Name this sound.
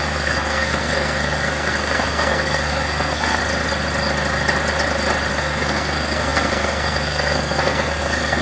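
drilling rig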